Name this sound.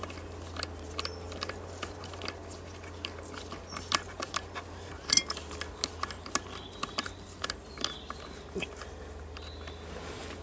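hand tool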